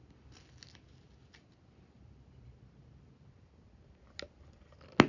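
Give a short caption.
Thin plastic heart-shaped slime tubs being handled and squeezed while soft slime is pulled out of them by hand: crinkling and soft tearing, broken by sharp clicks of the plastic.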